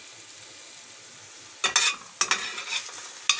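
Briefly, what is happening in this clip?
Oil sizzling faintly in a stainless steel frying pan while a perforated metal spatula scrapes and knocks against the pan, scraping out the last of the fried minced pork.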